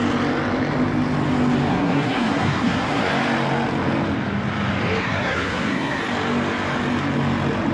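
A field of dirt-track stock cars racing, their engines running loud and steady, with a pack passing close and growing louder about three and a half to five and a half seconds in.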